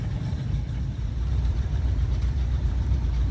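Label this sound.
vehicle engine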